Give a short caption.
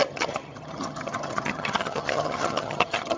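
Skateboard wheels rolling on concrete, with a series of sharp clacks from the board hitting the ground.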